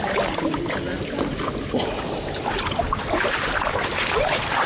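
Running water of a shallow muddy stream, with scattered splashes and sloshes of feet wading through it.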